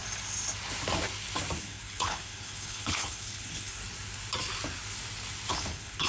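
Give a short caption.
Metal spatula scraping and knocking against a wok while stir-frying glass noodles with pork belly and bamboo shoots, the food sizzling in the pan. About eight sharp, irregular scrapes over a steady low hum.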